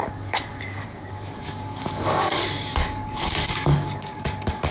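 Fingers tapping the crust of a freshly baked homemade baguette, after a brief rustle as the loaf is handled; a quick run of light taps starts about four and a half seconds in. The taps check the bake: the sound means the bread is well cooked.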